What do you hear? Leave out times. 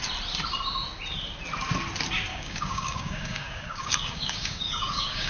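Birds chirping with many short, repeated calls, faint throughout.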